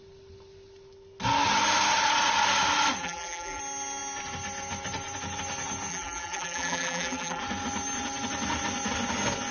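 Handheld immersion blender switched on about one and a half seconds in, its small electric motor whining steadily as the blade purées a pot of cooked fava (yellow split peas). It is loudest for the first second and a half, then settles about ten decibels lower and runs steadily until it stops abruptly at the end.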